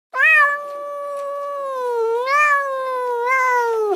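A domestic cat's single long yowl, drawn out for about four seconds. The pitch stays fairly level, dips and rises once in the middle and falls at the end before the call cuts off.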